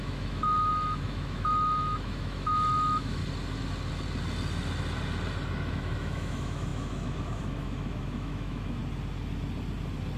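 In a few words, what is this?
excavator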